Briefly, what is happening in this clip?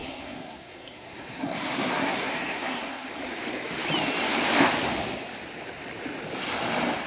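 Small waves breaking and washing up the beach.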